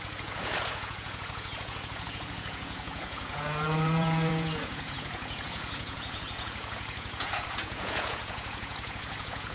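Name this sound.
cow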